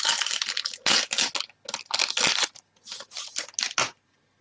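A football trading-card pack wrapper crinkling and tearing as it is ripped open by hand: a run of crackly rustles that stops about four seconds in.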